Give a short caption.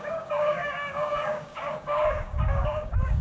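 A pack of rabbit beagles baying and barking without a break as they run a rabbit.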